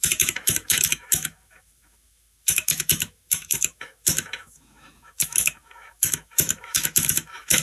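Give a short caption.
Clicky round typewriter-style keys of a desktop calculator being pressed in quick runs of key presses as a sum is entered, with short pauses between the runs.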